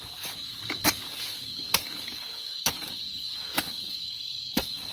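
Hoe chopping into the soil of a cricket burrow, sharp strikes about once a second. Behind it, a steady high-pitched chorus of crickets singing at night.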